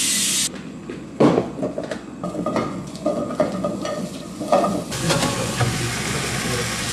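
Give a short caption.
Mushrooms and plant-based ground meat frying in a pan.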